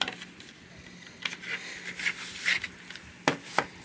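Plastic Blu-ray case being handled and slid into its cardboard slipcover: brief scraping with several sharp clicks and taps of plastic, the loudest a few clicks near the end.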